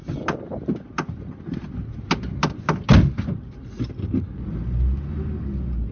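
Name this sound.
car engine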